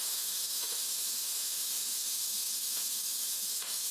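Green pea paste sizzling in hot ghee in a pan, a steady hiss, with a few light scrapes and taps of the utensils against the pan.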